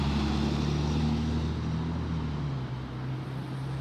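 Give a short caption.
MAN articulated city bus driving past close by.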